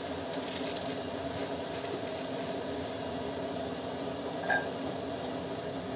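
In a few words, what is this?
kitchenware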